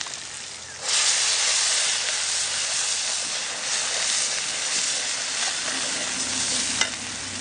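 Onions and ground spices frying in hot oil in an aluminium karahi break into a loud, sudden hiss about half a second in, as a wet ingredient goes into the pan. The hiss then settles into a steady sizzle while a steel spatula stirs the masala, and it eases slightly after a sharp click near the end.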